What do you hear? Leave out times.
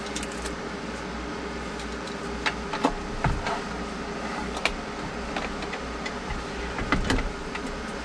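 Scattered clicks, knocks and rattles of objects being handled, over a steady hum.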